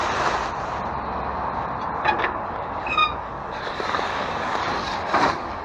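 Steady outdoor background noise with a few short clatters, a brief squeak and a louder rustle, from trash bags and debris being handled in a dumpster.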